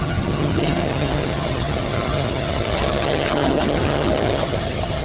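Flume-ride boat hitting the splash pool at the bottom of the drop, with a thump about half a second in, then a rushing, hissing wave of spray that sweeps over the viewing area and peaks around three and a half seconds in before easing.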